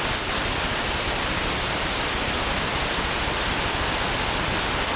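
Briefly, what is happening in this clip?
Nestling birds begging.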